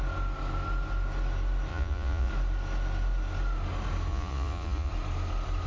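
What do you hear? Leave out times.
Jaguar XJ40 engine running at low speed as the car is reversed out of a garage.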